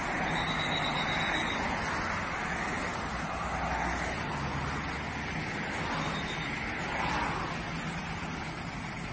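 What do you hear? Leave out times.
Road traffic: vehicle engines running and cars passing on a wet road, a steady rushing noise throughout.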